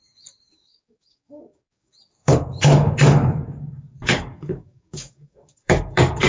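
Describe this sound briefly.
Claw hammer striking a chisel to chop out a mortise in a wooden slab: a few heavy blows.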